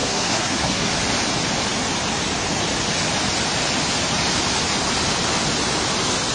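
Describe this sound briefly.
Muddy flash-flood torrent rushing and churning over rock: a steady, loud wash of water noise.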